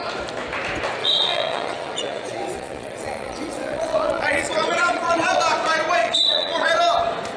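Busy wrestling gym: short, steady, high whistle blasts, one about a second in and another near the end, over shouting voices and the constant din of a crowded hall.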